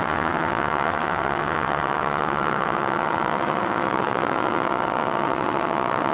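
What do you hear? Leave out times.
Loud, steady drone of heavy machinery running without change.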